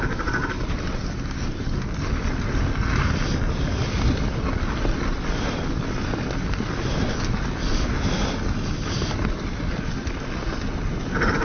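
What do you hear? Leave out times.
Wind rushing over an action camera's microphone on a mountain bike rolling down dirt singletrack, with tyre noise and a few clicks and knocks from the bike over the trail.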